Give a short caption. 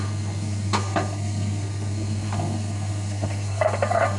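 Hotpoint Aquarius WMF520P washing machine running.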